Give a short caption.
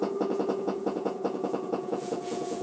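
Front-loading washing machine running, its motor whine gliding slowly in pitch as the drum changes speed.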